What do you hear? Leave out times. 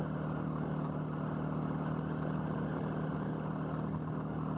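Motorcycle engine running at a steady cruise, its pitch holding nearly constant, mixed with road and wind noise, heard from a camera mounted on the moving bike.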